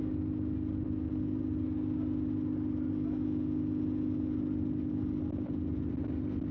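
ADL Enviro 200 Dart single-deck bus driving along, its engine giving a steady drone with road rumble, heard from inside the bus.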